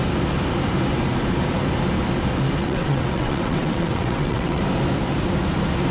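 Steady rush of air over a glider's canopy in flight: a loud, even hiss with no engine.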